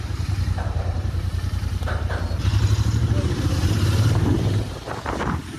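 Motorcycle engine running while under way, its low exhaust note steady. It grows louder for about two seconds in the middle as the rider accelerates, then eases off.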